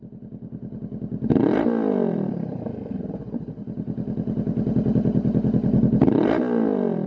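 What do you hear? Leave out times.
Honda CB500F's parallel-twin engine running through a Lextek carbon-fibre slip-on silencer, idling with an even pulse and free-revved.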